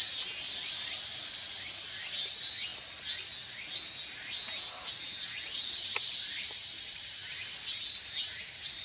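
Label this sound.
chirps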